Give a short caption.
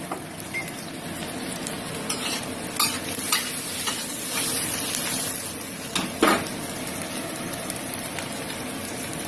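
Sliced onions sizzling in a little oil in a stainless steel wok, stirred with a metal spatula that scrapes and clinks against the pan in frequent sharp knocks.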